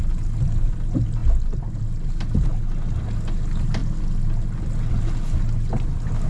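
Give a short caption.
Scattered knocks and clunks on a small boat's deck and bow as the anchor rope is lifted over and the retrieval buoy is put on it, over a steady low rumble.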